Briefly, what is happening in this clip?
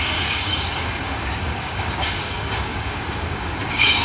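Class 52 steam locomotive rolling slowly tender-first over yard track, its wheels squealing on and off in high shrill tones over a steady low rumble.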